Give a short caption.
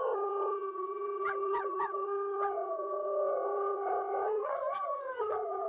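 Two wolf-like dogs howling together.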